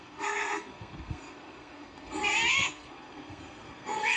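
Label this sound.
cat meow recording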